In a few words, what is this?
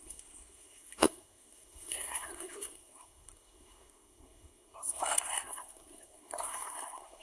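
water splashing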